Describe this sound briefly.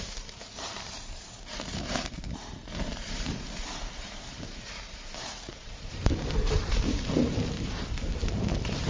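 Shashlik sizzling over a wood fire, with irregular crackles and pops.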